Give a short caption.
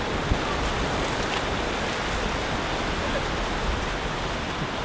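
Steady rush of river water pouring over a rocky cascade.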